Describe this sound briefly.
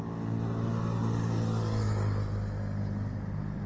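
Motor vehicles passing on a road.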